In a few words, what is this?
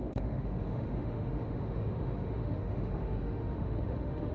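background noise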